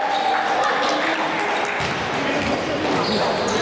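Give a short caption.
Sounds of an indoor basketball game in an echoing sports hall: players and people courtside calling out, and the ball bouncing on the court.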